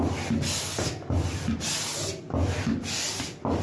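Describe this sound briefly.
Intex hand-operated air pump being worked to inflate a paddling pool.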